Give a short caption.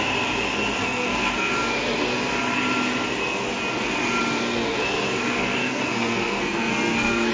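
Upright vacuum cleaner running continuously on carpet: a steady motor hum with a high whine that wavers slightly as it is pushed over the pile.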